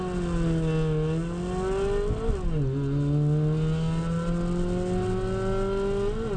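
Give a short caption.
Car engine heard from inside the cabin, accelerating hard through the gears on a drag run.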